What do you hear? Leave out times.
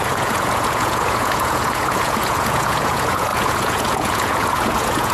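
Shallow floodwater rushing steadily over a dirt road.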